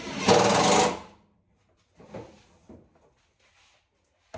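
Cordless drill running in one loud burst of about a second, driving a self-tapping screw to hold the fiberglass fender flare in place. A few faint knocks follow, and a sharp click near the end.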